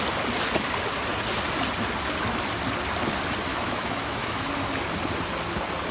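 Shallow, swollen stream running steadily: a constant rush of flowing water.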